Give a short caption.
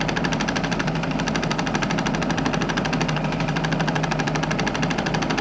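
Film projector running steadily: a continuous mechanical whirr with a low hum, unchanging throughout.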